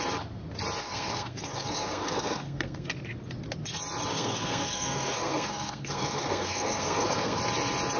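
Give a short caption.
A pressure washer runs and sprays water onto plastic washing-machine panels, a steady motor hum under a loud hiss.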